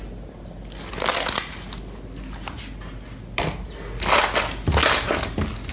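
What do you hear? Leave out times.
Blue slime, full of air pockets from being pressed through a wire grill rack, squished and pressed by hand.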